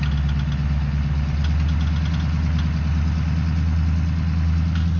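Truck engines running steadily under load while a wrecker winches a stuck pickup out of sand, as a low even drone. A few faint clicks sound over it in the first few seconds.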